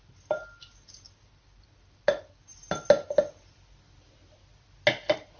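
Light clinks and knocks on a ceramic cereal bowl while milk is poured from a plastic bottle over Weetabix. They come singly, then in a quick run of four near the middle, then in a pair near the end, each ringing briefly.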